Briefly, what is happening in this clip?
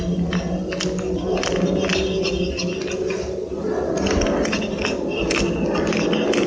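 Spinning reel being cranked to retrieve a cast lure.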